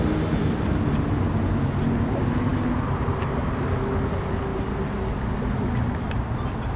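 A motor engine running steadily under a wash of traffic noise, slowly fading.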